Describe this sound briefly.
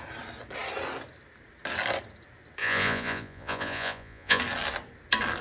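Kitchen utensils clinking, knocking and scraping against pots and dishes.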